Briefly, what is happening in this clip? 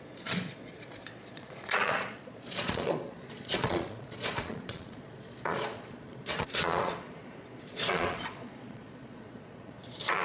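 Chef's knife cutting a red bell pepper on a wooden cutting board.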